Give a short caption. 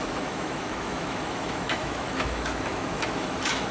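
Light, irregular clicks and taps of plastic SATA cables and connectors being handled and routed inside a computer case, about a dozen in all, over a steady background hiss.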